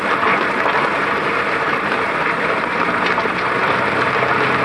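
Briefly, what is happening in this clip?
Car driving on wet road in the rain: steady hiss of tyres on wet pavement and rain.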